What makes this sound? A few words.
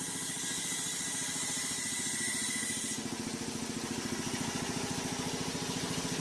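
air compressor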